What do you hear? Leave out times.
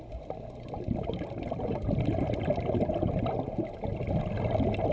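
Scuba diver breathing through a regulator underwater.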